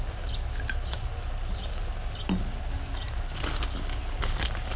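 Sweet-and-sour stir-fry bubbling and sizzling quietly in a wok over a charcoal stove, with scattered small crackles and ticks that grow thicker past the middle. A steady low hum runs underneath.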